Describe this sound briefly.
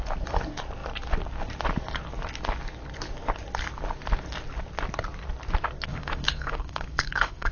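Close-miked eating: a person chewing and biting chicken in thick curry gravy, eaten by hand, with a constant run of wet mouth smacks and small clicks.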